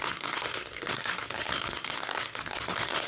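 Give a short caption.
TNT Fireworks ground fountains burning, a steady hiss of spraying sparks with dense crackling throughout.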